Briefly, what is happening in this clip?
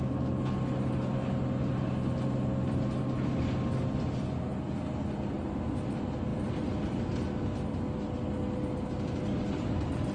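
Cabin sound of a 2007 New Flyer D60LFR articulated diesel bus under way: its Cummins ISM diesel engine and Allison automatic transmission running steadily, with road noise.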